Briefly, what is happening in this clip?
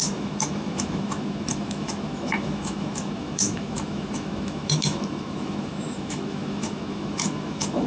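Glitter slime being kneaded and squeezed by hand in a glass dish: scattered sharp clicks and pops.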